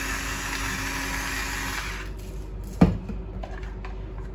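Electric salt grinder running in a steady whirr as it grinds salt, stopping about two seconds in. About a second later it is set down with a single knock on the counter.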